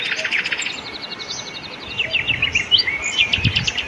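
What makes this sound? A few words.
bird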